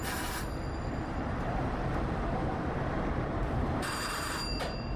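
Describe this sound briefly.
A bell ringing in short bursts.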